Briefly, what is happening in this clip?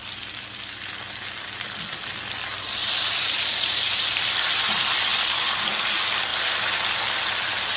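Meat searing in a hot frying pan.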